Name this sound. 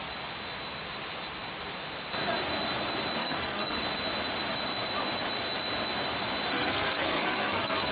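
insects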